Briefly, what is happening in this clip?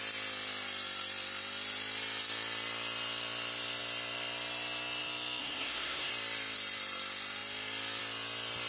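Honda backpack brush cutter fitted with a rice-harvesting blade, its engine running at high speed.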